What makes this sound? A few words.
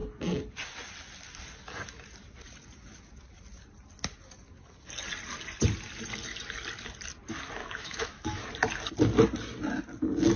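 cooking sounds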